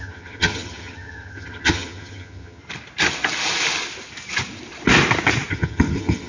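Coconuts being brought down from a palm with a long bamboo pole: a few sharp knocks and a stretch of rustling, then a loud heavy thud about four and a half seconds in as a coconut hits the ground, followed by small rattles.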